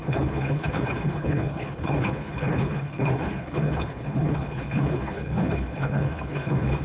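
Siemens iQ 300 front-loading washing machine in its wash cycle: the drum turning, with laundry and soapy water sloshing and tumbling in repeated surges.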